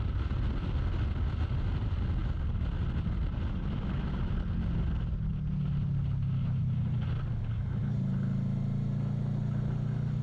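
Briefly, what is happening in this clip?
Honda VFR800F's V4 engine heard from the bike.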